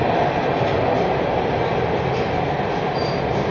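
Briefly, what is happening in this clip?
Orange Line metro train running at speed along its elevated track, heard from inside the passenger car as a steady, even rolling noise.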